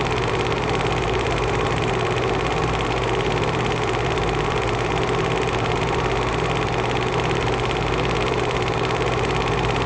Bell & Howell 8mm film projector.
camera, bell, projector, film, movie, field-recording, cinema, cinematic, 8mm, cine, Howell, reel